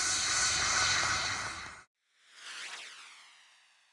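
A loud hiss of noise as the pop track's beat drops out, cut off abruptly about two seconds in. After a short silence a swishing whoosh transition effect swells and then fades away.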